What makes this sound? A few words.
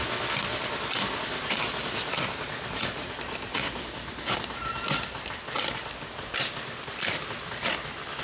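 hoe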